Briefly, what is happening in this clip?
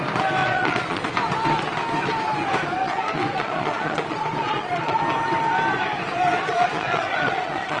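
Many voices shouting and yelling at once, with drawn-out cries overlapping each other throughout. This is the din of re-enactors during a pike-and-musket battle melee.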